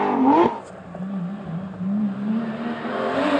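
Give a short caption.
Porsche 911 GT3 rally cars (997 and 996) passing one after another, three in turn, their flat-six engines revving high. The engine note drops and climbs as each car brakes with downshifts and accelerates away through the gears.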